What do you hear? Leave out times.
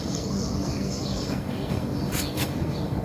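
Small birds chirping, with several long, fast trills, over a steady low hum.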